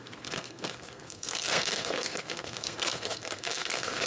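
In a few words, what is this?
plastic packaging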